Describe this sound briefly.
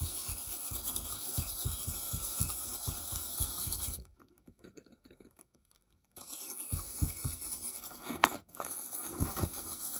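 Old toothbrush scrubbing a baking soda and water paste against a metal necklace pendant, rapid back-and-forth bristle strokes to polish off the dirt. The scrubbing comes in three long bouts with two brief pauses.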